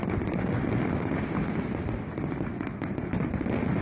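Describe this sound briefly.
Fireworks display: a dense, continuous barrage of booming bursts and crackling.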